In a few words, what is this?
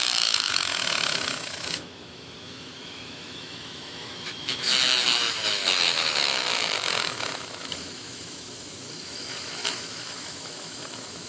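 rotary tool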